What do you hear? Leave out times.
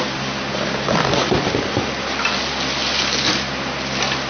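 Plastic packaging and bubble wrap rustling and crinkling as a parcel is opened and unwrapped by hand, in irregular surges with a few small clicks.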